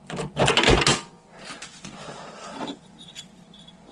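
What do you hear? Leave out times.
Irregular metallic clicks, scrapes and knocks as the coil spring of a camper shell's spring lift support is worked back into its steel tube by hand with a small tool.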